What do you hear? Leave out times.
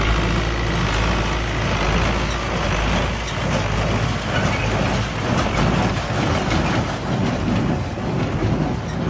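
Fiat tractor's diesel engine running steadily under load, pulling a Bamfords small square baler, with the baler's pickup and plunger mechanism clattering.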